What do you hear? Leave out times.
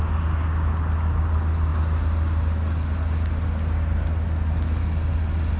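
Steady low rumble of road traffic with an even outdoor city hum, unchanging, with no single event standing out.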